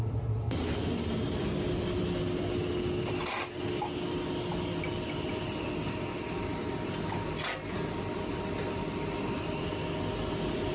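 Drilling rig floor machinery running with a steady drone carrying several held tones. Two sharp knocks stand out, about three and a half seconds in and again about seven and a half seconds in.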